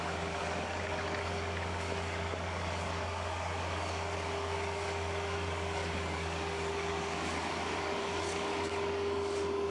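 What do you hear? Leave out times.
Diesel engines of a Bobcat skid-steer loader and a small tractor idling, a steady low drone, with occasional faint knocks and scrapes of shovels and picks on packed ice.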